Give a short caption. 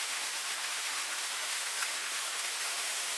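Shallow stream splashing over rocks in a steady rush of water, with hands rinsing a whetstone in the flow.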